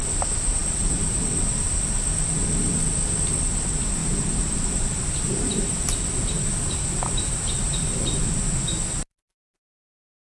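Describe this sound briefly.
Insects trilling in a steady, continuous high-pitched chorus over a low rumble.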